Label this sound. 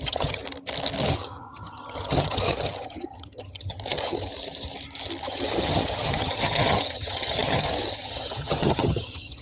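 plastic bag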